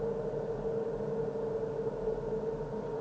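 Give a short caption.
Steady drone of road and engine noise heard inside a moving car, with a constant hum.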